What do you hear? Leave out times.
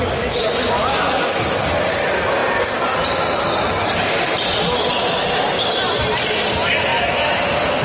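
Gymnasium hubbub: many people talking at once, echoing in the hall, with a basketball bouncing on the wooden court now and then.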